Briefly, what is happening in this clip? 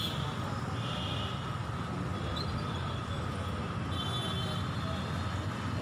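Steady city road traffic noise with a low rumble, broken by a few short high-pitched toots, typical of vehicle horns.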